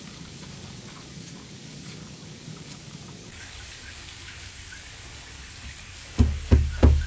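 Three heavy thumps about a third of a second apart near the end: a long wooden plank struck by hand to seat it on a glue-spread edge joint against the board below. A steady hiss runs underneath.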